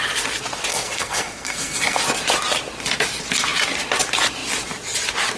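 Paper planner sticker sheets being handled and flipped through by hand: a run of light, irregular paper rustles and small clicks.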